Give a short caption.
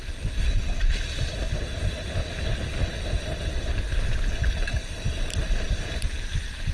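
Wind buffeting the camera microphone over the rumble and rattle of a mountain bike descending a dirt trail at speed, with a few sharp knocks from bumps.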